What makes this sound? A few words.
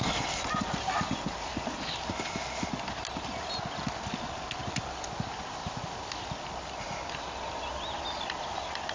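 horse hooves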